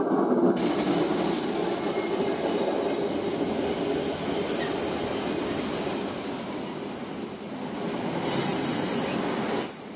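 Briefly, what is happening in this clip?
A long empty freight train of container flat wagons passing, its wheels rumbling and rattling on the rails with high-pitched wheel squeal coming and going.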